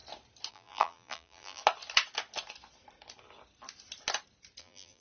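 Small plastic makeup packages being handled, giving a run of scattered clicks and crinkles.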